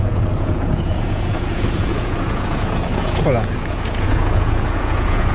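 Mercedes-Benz Actros truck's diesel engine running steadily with a low rumble.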